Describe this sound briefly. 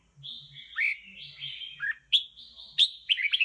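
Red-whiskered bulbul singing.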